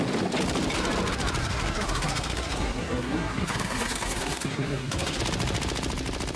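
A fast, continuous rattle of sharp clicks, like distant automatic gunfire, easing off briefly twice.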